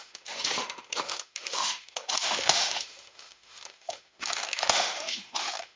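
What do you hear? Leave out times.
Toy model cars being crushed and ground underfoot on a concrete floor: an irregular run of cracking, crunching and scraping of plastic and metal parts, with small pieces clattering.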